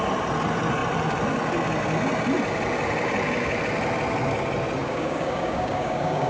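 Model trains running along the layout's tracks: a steady running noise with faint steady whining tones from the trains' motors.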